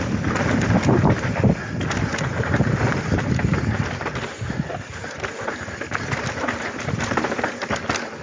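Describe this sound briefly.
Mountain bike descending a dry dirt trail at speed: tyres rumbling over dirt and roots.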